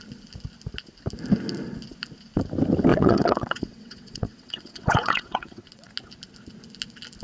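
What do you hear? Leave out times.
Underwater water noise as a spearfisher swims: frequent small clicks and knocks, with several louder rushes of moving water.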